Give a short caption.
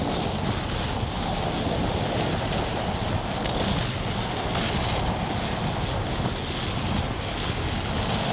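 Steady rolling rumble of inline skate wheels on street paving, mixed with wind buffeting the microphone.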